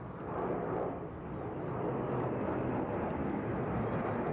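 Loud jet engine noise from two military jets flying past in formation. It swells over the first two seconds, then holds steady.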